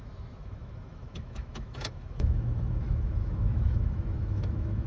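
Road and engine rumble of a moving car heard from inside. A few light clicks come about one and a half seconds in, then the low rumble jumps suddenly louder, as with a window opening or speeding up, and stays loud.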